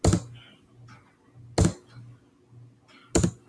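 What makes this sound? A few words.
computer click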